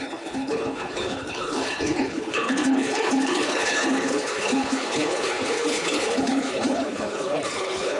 Soundscapes > Other
surva dancing aggressive
Stereo field recording from the famous Surva folk festival in Pernik, Bulgaria. Captures the rhythmic sounds of Survakari (masked dancers) performing a traditional Bulgarian horo dance. The recording features jingling bells, footsteps, crowd ambience, and the deep, resonant beat of the tupan (a large traditional bass drum). A vibrant and energetic example of Bulgaria’s intangible cultural heritage.
surva, dancing, folk, bells